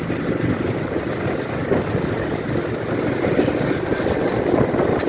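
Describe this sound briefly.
A small motorcycle's engine running as the bike is ridden at low speed.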